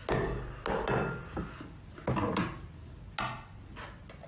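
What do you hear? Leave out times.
Tableware clicking and knocking: a glass cup and a metal utensil tapping against a plate and an abalone shell, in about a dozen irregular sharp clicks and scrapes.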